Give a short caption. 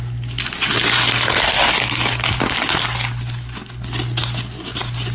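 Brown paper wrapping being crumpled and torn off a cardboard box by hand, in several irregular bursts of crinkling and rustling. A steady low hum runs underneath.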